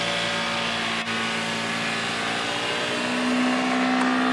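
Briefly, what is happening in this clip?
A paramotor's engine and propeller droning as it flies low overhead, a steady hum made of several tones.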